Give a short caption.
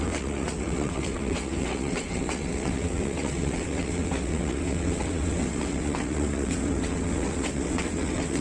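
A passenger train running along the line, heard from aboard: a steady rumble with irregular clicks and knocks from the wheels over the rails.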